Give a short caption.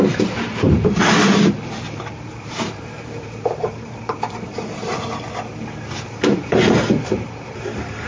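Hand woodworking on plywood and lumber.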